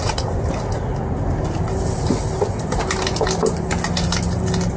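Puppies moving about on artificial turf and chewing at a fabric toy: scattered light ticks, rustles and patters, with one sharper click about three and a half seconds in. A faint low hum comes in near the end.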